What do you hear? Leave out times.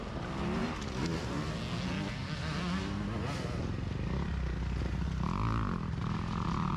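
Off-road dirt bike engines running and revving as riders race through a tight dirt corner one after another.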